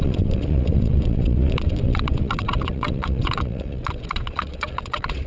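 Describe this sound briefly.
Cyclocross bike ridden fast over a rough dirt and gravel course: a steady tyre-and-wind rumble with many irregular rattling clicks as the bike jolts over bumps.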